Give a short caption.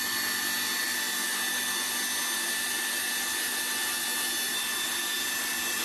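Drill press switched on with a click.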